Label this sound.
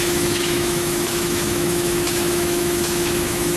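hammer on glass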